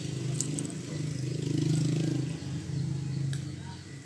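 A motor engine running steadily, growing louder to about two seconds in and then fading away, like a motor vehicle passing by. A couple of light clicks sound over it.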